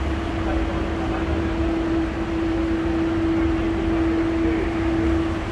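A steady mechanical hum, one constant whine over a low rumble and a noise haze.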